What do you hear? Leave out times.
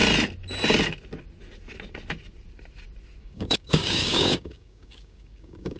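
Cordless power driver spinning in about four short bursts, its motor pitch rising and falling, as it backs out bumper bolts. Light clicks and taps of hand tools fall between the bursts.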